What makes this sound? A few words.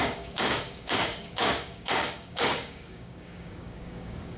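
hammer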